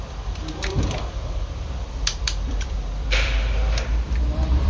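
Scattered light clicks and taps of a hand tool working on the Audi RS6's V8 engine during a spark plug change, with a short rustle a little past halfway, over a low workshop hum.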